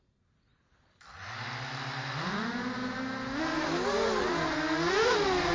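Y6 mini hexacopter's brushless motors starting suddenly about a second in, then spinning up, their whine rising in pitch and wavering as the copter lifts off. Several motor tones can be heard crossing each other.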